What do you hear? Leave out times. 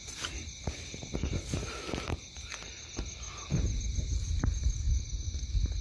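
Steady night chorus of crickets and other insects trilling at several pitches, one of them pulsing quickly. Scattered clicks and soft footsteps sound over the chorus.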